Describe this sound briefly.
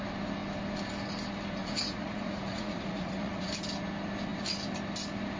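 Steel scriber scratching marks onto a flat steel bar: a few short, faint scrapes scattered through, over a steady low hum.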